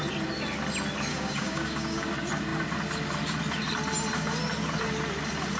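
Mitsubishi BD2J crawler dozer's diesel engine running steadily as it pushes soil, with a scatter of small clanks and clicks from the machinery.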